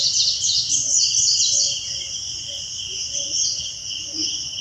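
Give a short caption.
Forest morning chorus: many birds chirping and trilling over a steady drone of insects.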